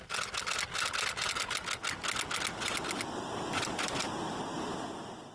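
Typewriter keys striking in a quick run, about five a second, then a short pause and a few more strikes about three and a half seconds in, over a steady hiss and rumble that fades out at the end.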